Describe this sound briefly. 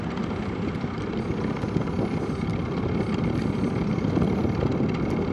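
Steady rushing wind and road noise picked up by a camera mounted on a moving bicycle on pavement.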